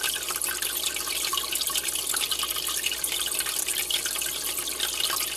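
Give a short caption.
Aquarium water trickling and bubbling steadily, a high-pitched fizz with fine drips.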